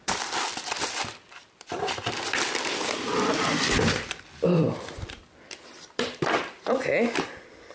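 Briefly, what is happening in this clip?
Tissue paper crinkling as it is unfolded inside a cardboard gift box.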